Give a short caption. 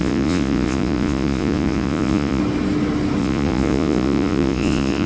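A steady machine hum, one constant low tone over a noisy background, unchanged throughout.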